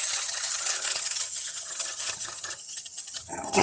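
Crinkling of plastic packaging being handled, a crackly rustle that is busiest in the first couple of seconds and thins out toward the end.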